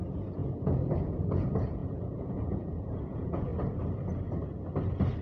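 Passenger train running at speed: a steady rumble of wheels on rail with sharp clanks at irregular intervals from rail joints.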